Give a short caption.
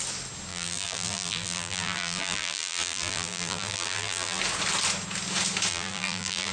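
A puppy chewing and tearing a glossy paper magazine: irregular crinkling and ripping of paper.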